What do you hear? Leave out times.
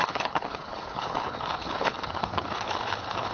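Small 16mm-scale garden railway train running along SM32 track, heard from on board: a dense, irregular rattle and clatter of wheels on rail.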